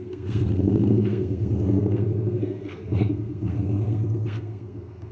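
Hyundai H1 campervan's engine running close by as the van moves slowly, a steady low hum that swells about half a second in and fades gradually toward the end.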